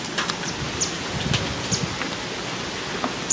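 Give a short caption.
Outdoor ambience: scattered short, high bird chirps over a low rustle.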